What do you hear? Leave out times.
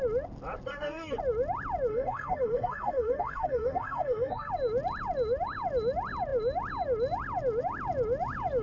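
Police car siren in fast yelp mode.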